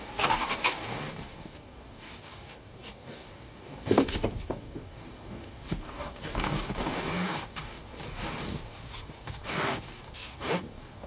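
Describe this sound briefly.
Vinyl flooring planks being handled and pulled from a center console: the planks scrape and rub against each other and the plastic, with several sharp knocks.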